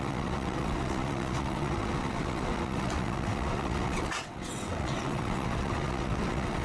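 Airbus A319 jet engine heard from the cabin beside the wing as the jet taxis: a steady noise with a faint low hum. There is a short knock about four seconds in.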